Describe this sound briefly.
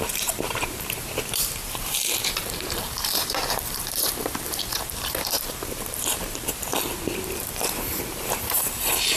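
Close-miked biting and chewing of a fresh rice-paper shrimp spring roll dipped in sauce.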